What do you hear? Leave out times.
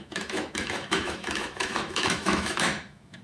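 Radish slid back and forth across a mandoline slicer's blade.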